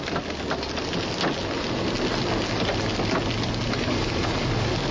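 Rain ticking on a car, the ticks thinning out after the first second or two, while the car's low engine and road rumble grows louder about two seconds in and holds steady as it drives on.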